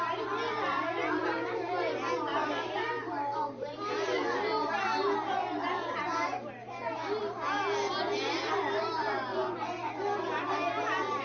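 Many children talking at once in pairs, a steady hubbub of overlapping young voices with no single voice standing out. A constant low hum runs underneath.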